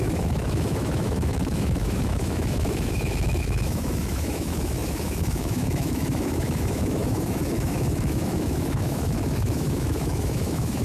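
Sikorsky UH-60 Black Hawk helicopter running on the ground, a steady turbine and rotor noise.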